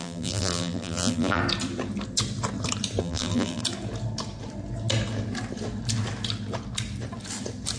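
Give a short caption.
People chewing boiled pig's head meat close to the microphone, with irregular sharp clicks throughout.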